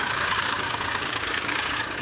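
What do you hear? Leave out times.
ČD class 749 'Bardotka' diesel locomotive working under power with a passenger train.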